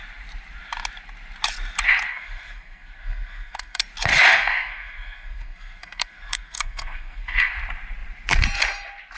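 Shotgun firing 00 buckshot: one shot about four and a half seconds in, then three more shots about a second apart near the end, with sharper, smaller clicks scattered between them.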